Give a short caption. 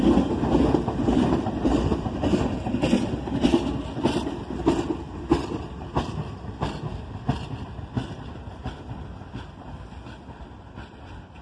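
An R68 subway train running past on the tracks: a loud, steady rumble of steel wheels on rail.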